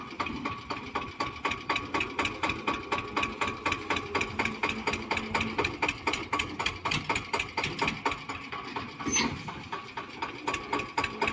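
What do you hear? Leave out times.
Eicher 242 tractor's two-cylinder diesel engine chugging under load as it pulls a trolley piled with paddy, a steady pulsing beat of exhaust puffs.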